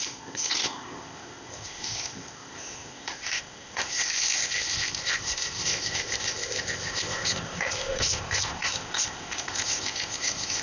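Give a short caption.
Metal spoon stirring dish soap and baking soda in a plastic tub, scraping and knocking against the plastic.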